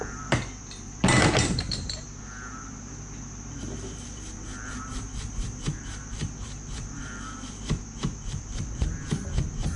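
Cotton swab scrubbing a circuit board, heard as short scratchy strokes a few times a second that start about three and a half seconds in and come faster and louder near the end. A single loud clatter about a second in.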